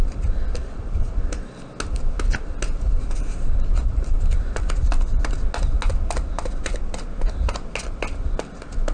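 Hands handling paper and brushing glue onto a napkin laid on cardboard: irregular light clicks and short rustles, over a low steady rumble.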